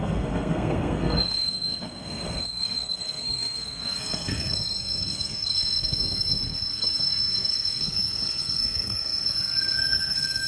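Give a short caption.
Kawasaki B-IV subway train rounding a tight loop curve, its steel wheels squealing against the rail in several high-pitched tones that shift and overlap over the rumble of the wheels on the track. The squeal comes from wheel flanges grinding on the sharp curve.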